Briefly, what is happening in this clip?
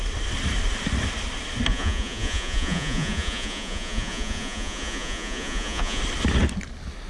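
Whitewater rapids rushing around a kayak running a steep rocky drop, heard close up, with water and wind buffeting the camera's microphone as a low rumble.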